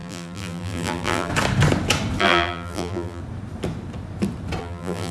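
A deck of tarot cards being shuffled by hand: a run of soft card clicks and taps, with one much louder snap about two seconds in.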